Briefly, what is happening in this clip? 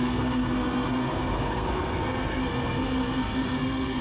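Class 390 Pendolino electric train moving along the platform: a steady electric hum.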